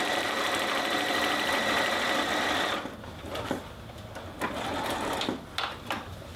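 Bernina sewing machine stitching steadily at speed through vinyl-laminated fabric and reflective tape, then stopping abruptly about two and a half seconds in. A few light clicks follow as the fabric is handled.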